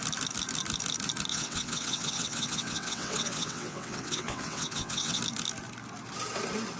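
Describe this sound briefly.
Arcade medal pusher game running: metal medals clinking and clattering steadily against each other on the sliding pusher shelves, with arcade noise behind.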